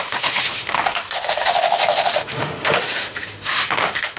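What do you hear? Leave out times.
Scouring sponge scrubbing a metal chassis panel and plastic speaker-housing parts in a tub of soapy water: rapid scratchy rubbing with splashing and occasional knocks of the parts.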